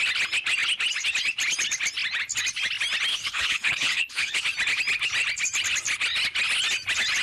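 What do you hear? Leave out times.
Yellow-vented bulbuls (terucukan) chattering in a dense, unbroken chorus of loud, rapid chirping calls.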